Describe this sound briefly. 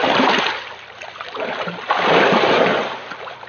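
Farmed fish splashing and churning at the water's surface.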